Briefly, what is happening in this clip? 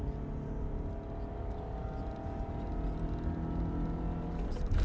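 2006 Subaru Forester's EJ25 flat-four engine pulling at around 3,000–4,000 rpm, heard from inside the cabin while the car accelerates on the road, with low road rumble.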